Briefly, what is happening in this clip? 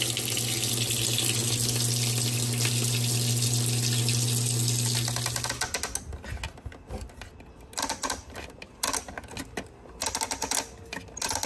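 Electrolux Top8 washing machine filling.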